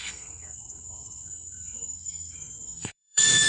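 Steady high-pitched trill of insects over faint outdoor background. It stops abruptly a little over two and a half seconds in and gives way to a louder steady hum with thin high whining tones.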